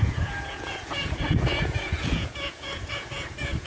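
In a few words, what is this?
rooster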